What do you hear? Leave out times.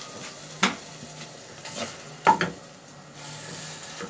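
Wooden spatula knocking and scraping against a metal pot while cooked chicken pieces are pressed apart and shredded: many sharp, irregular taps.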